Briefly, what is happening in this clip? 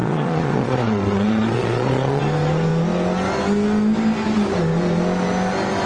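Rally car engine heard from inside the cabin, accelerating hard down the stage.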